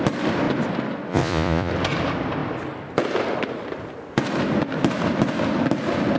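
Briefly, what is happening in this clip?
Daytime aerial firework shells bursting overhead in quick succession, sharp loud bangs each trailing off in a rolling echo.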